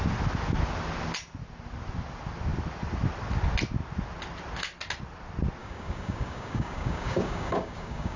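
A single shot from a Mosin-Nagant bolt-action rifle about one and a half seconds in, followed by a series of short sharp metallic clicks as the bolt is worked, then two more clicks near the end, over steady wind noise on the microphone.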